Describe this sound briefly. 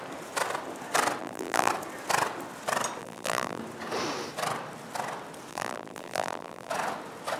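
Ridden horse cantering on the soft sand footing of an indoor arena.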